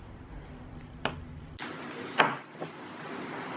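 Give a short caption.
Makeup brushes being set down on towels over a wooden table: a few sharp knocks of brush handles against the wood, with soft rustling of the towels between them.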